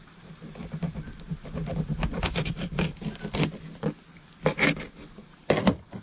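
Knife cutting through a hairtail on a plastic board: a quick run of clicks and scrapes as the blade saws through the fish, then two louder knocks near the end.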